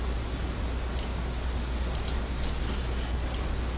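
A few light computer mouse clicks over a faint low hum, two of them in quick succession about two seconds in.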